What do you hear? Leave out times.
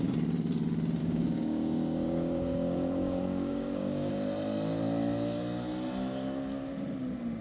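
1964 Suzuki T10's two-stroke twin engine riding by.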